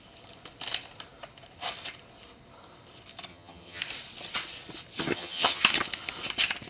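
Scattered light clicks, taps and rustles from footsteps and hands handling things in a small cluttered room, coming more often in the second half.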